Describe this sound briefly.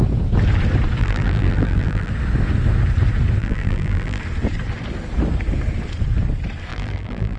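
Wind rushing over an action camera's microphone during a fast downhill mountain-bike run on a dirt trail, with steady rumble from the tyres and frame and scattered knocks and rattles from the bike over bumps.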